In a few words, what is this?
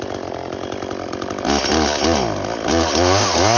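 chainsaw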